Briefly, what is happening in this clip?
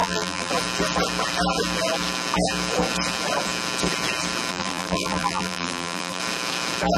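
Steady electrical mains hum with a buzzy edge, broken a few times by brief, faint sounds.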